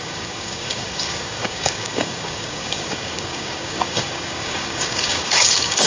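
Footsteps in dry fallen leaves: scattered faint crackles and rustles, with a louder burst of rustling near the end.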